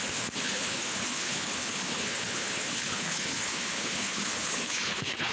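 Shallow rocky stream running over boulders and a small cascade: a steady rush of water, with a couple of brief knocks near the end.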